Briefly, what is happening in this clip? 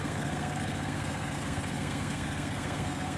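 Sawmill machinery running steadily: a constant motor hum with an even mechanical noise over it, without breaks or changes in load.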